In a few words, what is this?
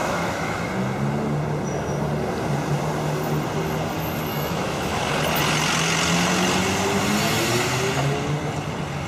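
vehicle engine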